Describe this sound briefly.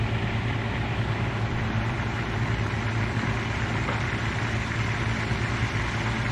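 Hot oil sizzling steadily as a whole fish deep-fries in a wok, over a steady low hum.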